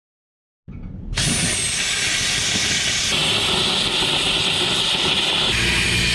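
Handheld plasma cutter cutting through sheet steel: a loud steady hiss of the arc and air that starts about a second in and shifts slightly in tone as the cut goes on.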